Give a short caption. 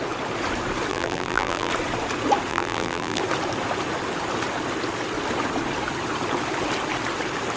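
Shallow stream running and trickling over rocks, a steady wash of water. Brief splashes break through now and then as a person wades in the water.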